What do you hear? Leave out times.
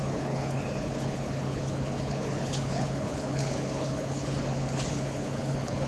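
Steady electrical hum of SBB electric multiple units standing at a station platform, with a few faint ticks.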